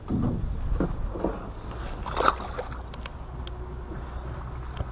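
Irregular scuffs and knocks of handling in a small aluminum boat, the sharpest about two and a half seconds in, over a steady low rumble.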